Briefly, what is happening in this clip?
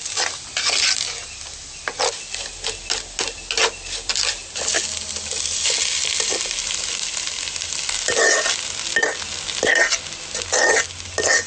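Onions, dried chillies and curry leaves sizzling in hot oil in a clay pot while a wooden spoon stirs and scrapes through them. Late on, about five sharp knocks with a short ring sound over the sizzle.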